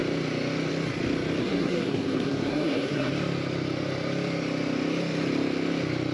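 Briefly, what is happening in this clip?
Royal Enfield Himalayan 450's single-cylinder engine running under constantly changing throttle, its pitch rising and falling as it pulls and backs off.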